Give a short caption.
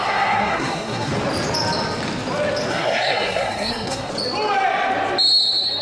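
Basketball game sounds echoing in a sports hall: the ball bouncing and sneakers squeaking on the court, with players' and spectators' voices calling out throughout.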